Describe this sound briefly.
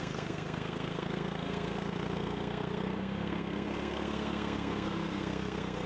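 Go-kart engine running hard, heard up close from on board the kart, its note wavering up and down with the throttle through the corners.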